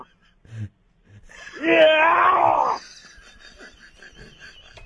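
A voice lets out a long, strained "eaaah" groan about one and a half seconds in, lasting about a second and a half, then a faint, fast, rasping rattle.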